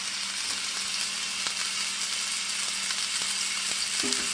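Flour-dusted chuck roast searing in hot olive oil in a nonstick braiser: a steady sizzle with faint crackles.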